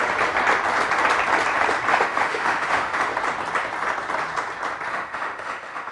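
Audience applauding, a dense patter of many hands clapping that slowly fades out near the end.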